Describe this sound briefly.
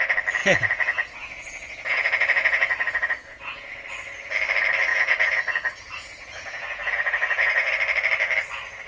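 A chorus of many frogs calling.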